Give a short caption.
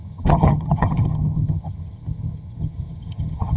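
Handling noise on a plastic fishing kayak.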